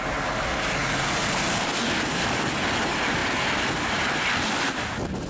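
Amtrak passenger train passing close by at high speed: a loud, steady rush of wheel, rail and air noise that cuts off suddenly near the end.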